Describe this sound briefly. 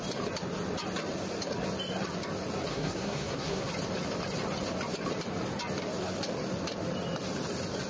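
Noodles stir-frying in a large wok over a high gas flame: a steady hiss of burner and sizzle, with the ladle stirring and tossing the noodles in the pan.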